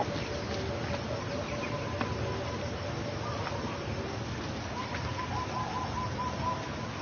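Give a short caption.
Steady high-pitched insect chorus, pulsing slightly, with scattered short bird calls over it.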